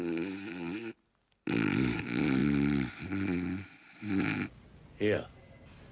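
A man snoring loudly in long, drawn-out snores with a wavering pitch, several in a row. They are broken by a moment of dead silence a little over half a second in and stop near the end, just before a short spoken "yeah".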